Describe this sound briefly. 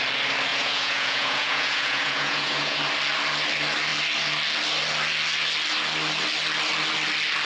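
North American P-51D Mustang's Packard Merlin V-12 engine running at takeoff power on the takeoff roll.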